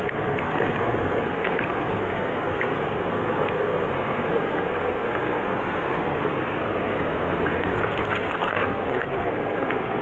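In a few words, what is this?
stream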